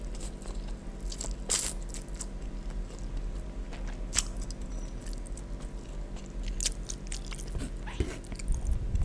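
Close-up mouth sounds of a person eating instant fried noodles: wet slurps as strands are sucked in, chewing, and sharp smacks and clicks every few seconds, over a steady low hum. A few low bumps come near the end.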